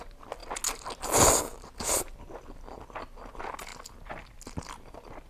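A person slurping up soupy instant noodles and chewing. There is a long slurp about a second in, shorter ones at the start and soon after, and small wet chewing clicks in between.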